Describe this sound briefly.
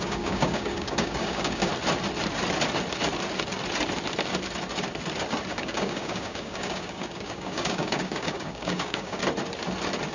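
Rain falling on a car, heard from inside: a steady hiss thick with small drop hits.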